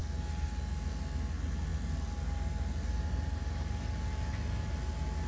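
Cordless dog-grooming clippers running steadily, a low buzzing hum with a thin steady whine above it.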